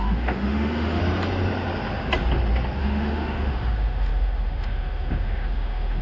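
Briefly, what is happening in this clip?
Snowplow truck driving on an icy road.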